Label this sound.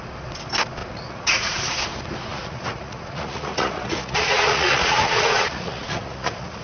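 sink sprayer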